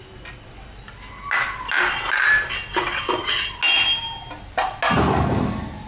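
Kitchen utensils clinking: a steel spoon knocking against glass bowls and the pan in a quick run of sharp clinks with short ringing. About four and a half seconds in, the clinks give way to a softer rushing noise that fades.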